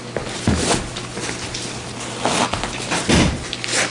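Shoes shuffling and stepping on a tiled entryway floor, with one heavy thump of a shoe landing close to the microphone a little over three seconds in.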